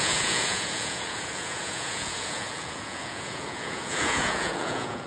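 A Bang Fai Saen, a large black-powder festival rocket, firing off its launch tower: its motor starts with a sudden loud rushing roar, swells once more near the end, then fades as the rocket climbs away.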